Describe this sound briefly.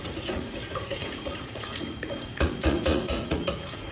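Stainless steel wire whisk beating a wet butter, sugar and egg mixture in a glass mixing bowl.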